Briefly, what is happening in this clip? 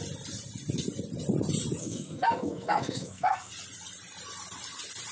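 A dog barking.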